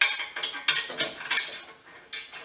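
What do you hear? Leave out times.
Steel parts of a hydraulic strut spring compressor clinking and clanking against each other and the steel workbench as it is put together.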